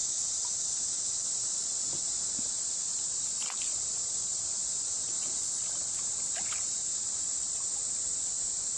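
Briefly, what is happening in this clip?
A chorus of insects making a steady, unbroken high-pitched buzz.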